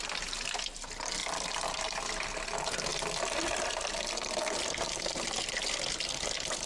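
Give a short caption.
Engine coolant draining from a car's cooling system in a steady stream, splashing into a plastic drain pan.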